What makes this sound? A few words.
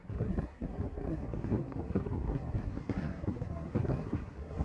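wind noise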